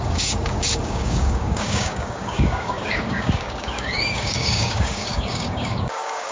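Two short hissing spray bursts from an aerosol can, about half a second apart, followed by birds chirping over a low outdoor rumble.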